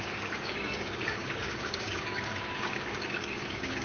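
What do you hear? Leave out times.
Small homemade cement tabletop fountain running: water trickles down its tiers and splashes from small spouts into the basin, a steady trickling and splashing.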